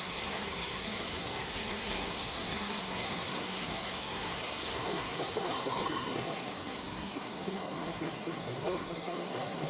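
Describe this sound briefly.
CNC vertical milling machine's spindle running and its cutter milling a workpiece clamped in a vise.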